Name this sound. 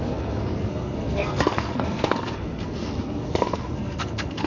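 tennis ball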